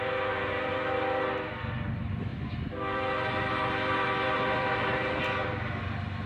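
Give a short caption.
Diesel locomotive air horn sounding a series of blasts, each a steady chord of several notes with short gaps between.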